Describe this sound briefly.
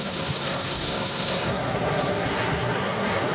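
Automatic sanding machine for wooden chair parts running with a steady hum, with a loud abrasive hiss each time a wooden part is sanded.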